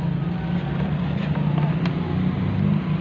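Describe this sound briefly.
AC vacuum pump (rotary-vane type) running with its oil reservoir cover off, a steady motor hum on a test run after its internals were cleaned.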